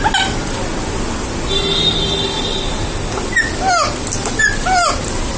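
Indian ringneck parakeet giving short, soft squeaks that fall in pitch: two near the start and four more in the second half.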